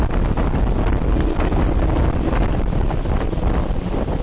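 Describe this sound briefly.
Motorcycle engine running steadily at road speed, heard from on the bike under heavy wind rumble on the microphone.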